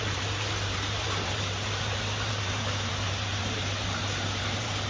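Steady rush of water with a constant low hum from a pump running in a koi holding tub.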